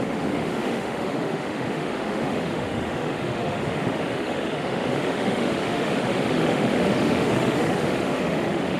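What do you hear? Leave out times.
Surf washing onto a rocky shore, a steady rush that swells louder and eases off as the waves come in, with some wind on the microphone.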